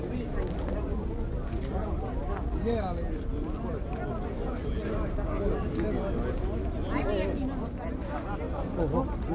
Benkovac, Benkovački sajam, Kroatien - Walk over the fair
Benkovacki sajam is an open air trade fair close to Benkovac. It takes place on the 10th of every month and is said to be the biggest in Dalmatia with thousends of visitors. You can buy vegetables and fruits, car tires, furniture, tools, pottery, homemade products, clothes, chicken, pigs, dogs, cattle ... A great possibility for the people to share news and meet each other.
Croatia